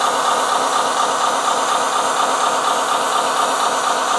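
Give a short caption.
Sound module of a Tamiya Scania R620 6x6 RC tipper truck playing a steady diesel engine idle through its small speaker.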